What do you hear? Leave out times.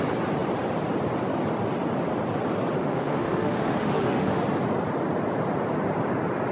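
Ocean surf washing onto the beach.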